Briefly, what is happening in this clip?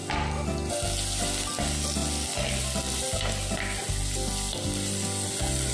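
Sliced onions sizzling in hot oil in a clay pot while being stirred with a metal spoon, with a couple of sharp clicks of the spoon against the pot.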